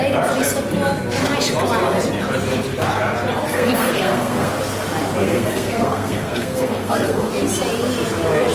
visitors sitting at tables, tasting porto wine samples. talking to waiters who explain the details about each bottle. tourists of many different countries. sort of high-class atmosphere.
1 October 2013, 17:42